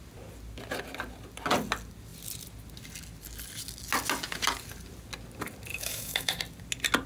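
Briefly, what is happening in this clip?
Small hard plastic containers handled in the hands: a few soft rustles.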